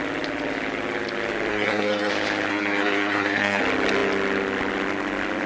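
Single-engine light propeller plane flying overhead, its engine droning steadily. The drone swells toward the middle and eases off slightly near the end.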